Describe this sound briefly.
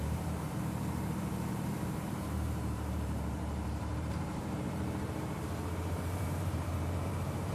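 Volvo B10B single-deck bus's diesel engine heard from inside the saloon while driving.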